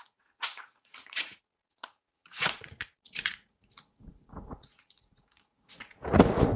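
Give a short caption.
Kittens scrambling in and against a pop-up fabric play tent: irregular crinkly rustling and scuffling in short bursts with pauses between.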